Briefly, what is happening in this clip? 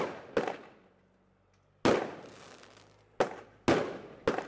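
Bonfireworks 'Earthquake' firework firing shot after shot.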